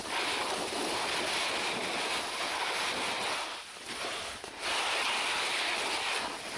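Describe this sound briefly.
Snowboard sliding over snow, a steady rushing hiss mixed with wind noise on the microphone, dropping off briefly a few times.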